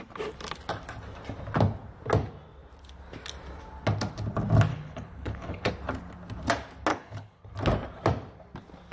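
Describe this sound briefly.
Irregular knocks, clicks and thunks, as of handling around a car's door and interior.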